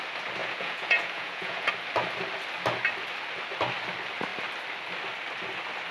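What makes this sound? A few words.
frying pot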